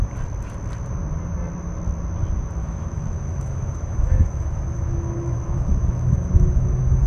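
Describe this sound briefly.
Wind rumbling on the microphone over open-air ambience while a baitcasting reel is cranked in.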